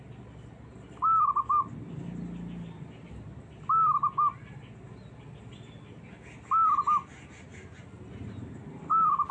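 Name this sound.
dove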